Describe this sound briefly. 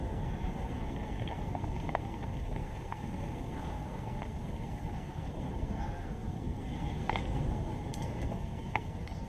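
Mountain bike rolling down a gravel track: knobby tyres crunching over loose stones with a steady rumble, and scattered sharp clicks and rattles from stones and the bike.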